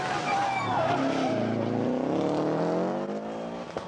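Rally car engine at high revs, its pitch climbing steadily through the second half as the car accelerates, over loud tyre and road noise.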